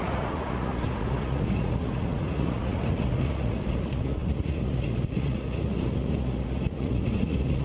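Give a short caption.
Wind rumbling on the microphone of a camera riding along on a bicycle at speed, with road noise underneath.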